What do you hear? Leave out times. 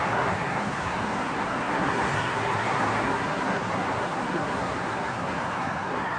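Steady traffic-like noise of a parking garage's ambience.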